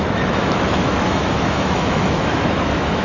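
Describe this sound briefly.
Steady rushing noise of wind and water.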